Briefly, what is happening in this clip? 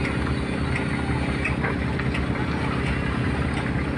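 Boat engine running steadily at a low, even drone.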